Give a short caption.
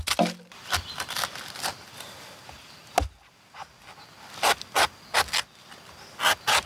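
Cleaver shaving the husk off a young pink coconut.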